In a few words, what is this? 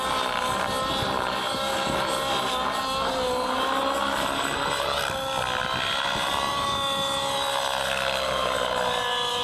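RC helicopter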